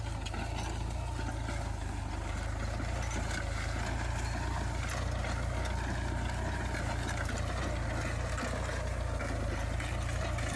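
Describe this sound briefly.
Farm tractor's diesel engine running steadily as it pulls a disc plough through sugarcane stubble and trash, with scattered crackles and clicks throughout.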